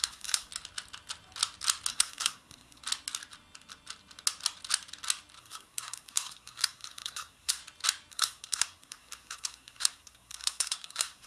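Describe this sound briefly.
Megaminx puzzle being turned quickly by hand.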